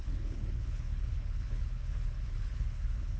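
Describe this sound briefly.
Steady low rumble of a vehicle idling among a bison herd, with a few short, deep grunts from the American bison.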